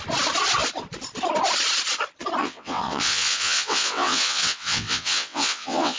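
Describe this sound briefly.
Repeated gritty scraping as a screed bar and gloved hands are drawn over wet sand-cement floor screed, in irregular rasping strokes.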